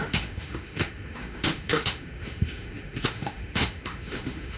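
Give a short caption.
Cardboard puzzle pieces being handled, shuffled and dropped in a cardboard box: many small irregular taps and rustles.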